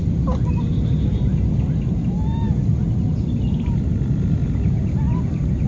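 Outdoor ambience: a steady low rumble, with faint short rising-and-falling calls scattered through it every second or so.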